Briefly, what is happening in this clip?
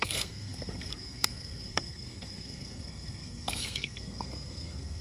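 Crickets chirping steadily, with a metal spatula scraping and clinking against a wok and a plate several times as food is lifted out.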